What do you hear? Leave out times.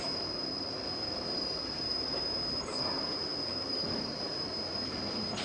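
Metal bar twisting machine running as it twists a square bar into a spiral.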